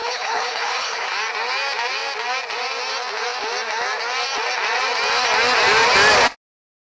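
Mountain snowmobile engine revving in deep powder, its pitch surging up and down several times a second. It grows louder and then cuts off suddenly.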